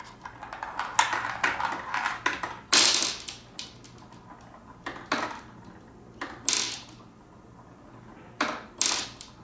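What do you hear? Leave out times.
Marbles rolling down the plastic chutes of a marble run standing in a water-filled glass tank, clicking and clattering against the track and each other. A few single sharp clicks come first.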